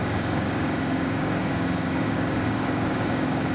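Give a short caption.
Steady drone of a Piper PA-28's piston engine and propeller heard from inside the cabin in cruise-descent, holding an even pitch and level throughout.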